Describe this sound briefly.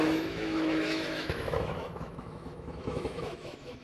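Turbodiesel drift car on a demonstration run: the engine revs up and down again and again while the tyres squeal and skid, with a high whine above it all.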